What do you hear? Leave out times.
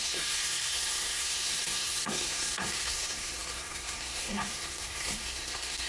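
Egg and vegetable mixture frying in butter in a rectangular nonstick pan, with short clicks and taps of a spatula against the pan throughout.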